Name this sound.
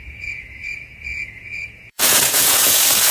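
cricket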